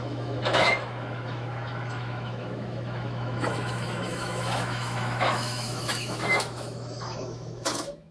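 KWM Gutterman seamless gutter machine running with a steady hum as its rollers form a length of 5-inch gutter, with occasional metal clanks and scrapes as the gutter slides out. The hum stops near the end.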